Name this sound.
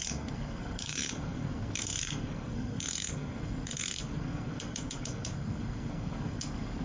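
watch bezel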